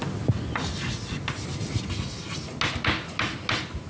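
Chalk writing on a blackboard: faint scratches and ticks, then a quick run of five sharp chalk taps about three seconds in.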